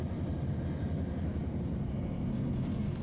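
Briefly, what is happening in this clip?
Gautrain electric commuter train running at speed, heard from inside the carriage as a steady, loud, low running noise.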